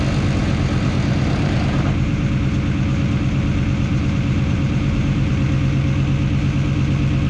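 Diesel 4x4 pulling truck's engine idling steadily.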